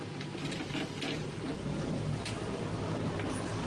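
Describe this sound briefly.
Scattered light clicks and knocks from handling tools and materials, over a low steady hum.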